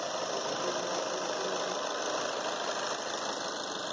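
Skoda Laura's engine running steadily with the bonnet open, during an HHO carbon-cleaning treatment.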